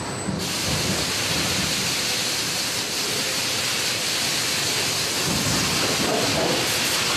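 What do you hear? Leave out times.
Paint spraying in a paint booth.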